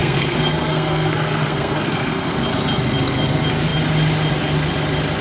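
Tata Yodha pickup's diesel engine running steadily at low revs as the truck creeps slowly forward, a low even hum.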